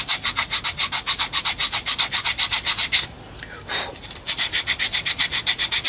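Hand sanding of a small wooden block with a folded strip of sandpaper: fast, even back-and-forth rasping strokes, about eight a second, smoothing the wood and taking off splinters. The strokes stop for about a second a little after three seconds in, then start again.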